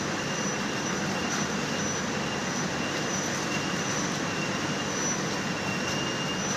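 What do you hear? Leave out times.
Yarn-winding machine running steadily, winding yarn unravelled from defective knit fabric onto cones: an even mechanical whirr, with a faint high whine that comes and goes.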